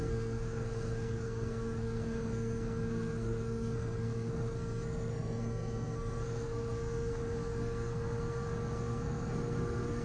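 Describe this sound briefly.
Toyota GT86 CS Cup race car's flat-four engine heard from inside the cabin, running flat out at nearly constant high revs on a straight, over road and wind noise.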